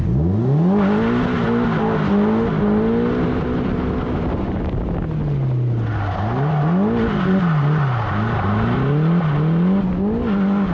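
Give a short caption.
A car driven hard on a tight course.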